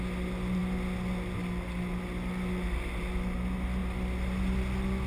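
Sea-Doo personal watercraft engine running steadily at low speed, a constant low drone, with wind and choppy water around it.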